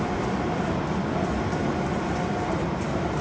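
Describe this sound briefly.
Automatic spray-painting machine running: a steady hum of fans and air.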